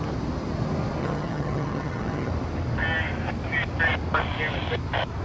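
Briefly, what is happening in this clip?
Railroad radio scanner.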